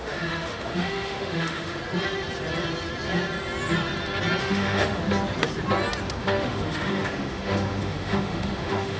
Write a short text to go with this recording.
Street orchestra plays Danza ritual del fuego by Manuel de Falla, Place Colette, Paris. Binaural recording.